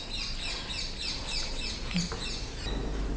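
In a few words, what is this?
bird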